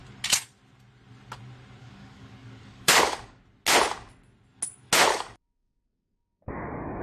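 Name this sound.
rifle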